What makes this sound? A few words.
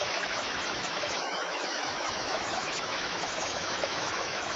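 creek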